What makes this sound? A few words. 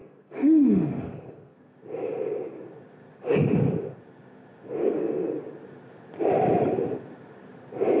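breathing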